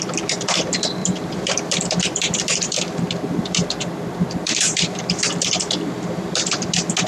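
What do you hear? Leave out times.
Typing on a computer keyboard: quick runs of keystrokes with short pauses between them, over a faint steady hum.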